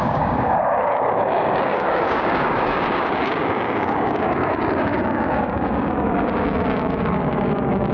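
Jet aircraft passing overhead: a loud, steady rush whose bands slide slowly downward in pitch as it goes by.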